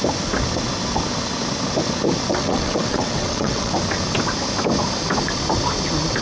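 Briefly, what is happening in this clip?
Small waves lapping against the hull of a pontoon boat.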